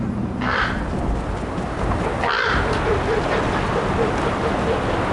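Two short bird calls, about two seconds apart, the second louder, over a faint steady background.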